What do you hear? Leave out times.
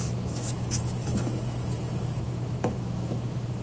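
Needle tool scratching scores into the edges of clay slabs.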